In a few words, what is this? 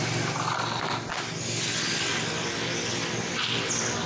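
leaves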